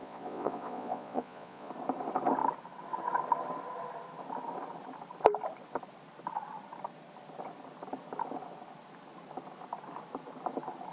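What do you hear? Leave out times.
Underwater ambience heard through a submerged camera over a rocky lake bottom: scattered knocks, crackles and gurgles.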